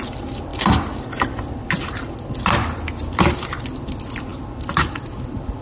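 Metal spoon stirring curd rice in a stainless-steel bowl: about five sharp clinks of the spoon against the bowl, irregularly spaced a second or so apart, with faint stirring of the wet rice between.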